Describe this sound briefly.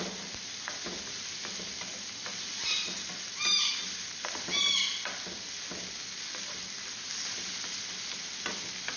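Chicken hearts and onion sizzling in oil in a non-stick frying pan, stirred with a wooden spatula that scrapes and clicks against the pan.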